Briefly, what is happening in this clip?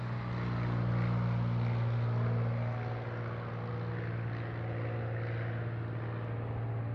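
Cessna 310Q's twin piston engines and propellers at high power in a steady, loud drone.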